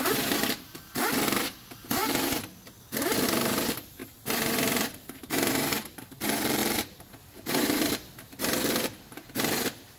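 Impact wrench run in about ten short bursts on the wheel's lug nuts, hammering as it drives them on. The bursts stop about nine and a half seconds in.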